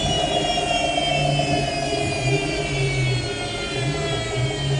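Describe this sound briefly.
Whirlpool FL 5065 front-loading washing machine on a 600 rpm spin.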